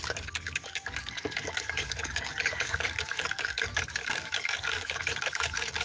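A plastic fork stirring quickly in a plastic pitcher of hydroponic nutrient solution: a fast, continuous run of scraping ticks against the pitcher with liquid sloshing, as the fertilizer dissolves with a few lumps still left.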